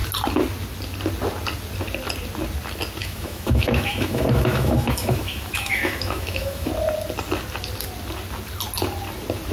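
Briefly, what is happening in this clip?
Slate pencil being bitten and chewed close to a lapel microphone.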